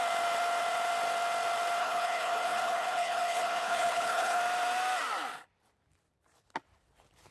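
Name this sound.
chainsaw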